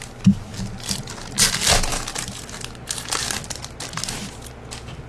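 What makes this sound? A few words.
card pack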